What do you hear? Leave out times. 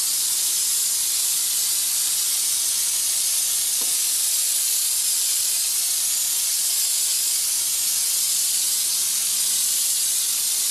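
Compressed-air spray gun from a Raptor bed liner kit spraying liner with a loud, steady hiss.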